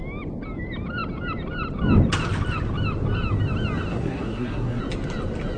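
Gulls calling in a quick series of short wavering cries over a steady low rumble, with a louder whoosh a little under two seconds in.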